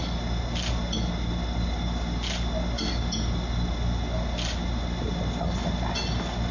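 Camera shutter firing several times at irregular intervals, a sharp click each time, over a steady low hum.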